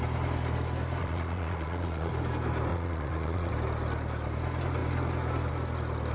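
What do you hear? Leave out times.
Case 310 crawler bulldozer's engine running steadily at low throttle as the machine crawls along on its tracks.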